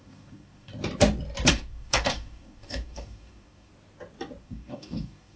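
Soldering-iron DIN plugs being pulled out of and pushed into the front sockets of Antex 690SD soldering stations: a run of clicks and knocks, the three loudest in quick succession about a second in, then lighter clicks.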